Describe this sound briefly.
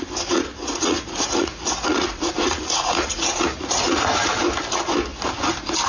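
Shaved and crushed ice being chewed in the mouth: a rapid, continuous crunching.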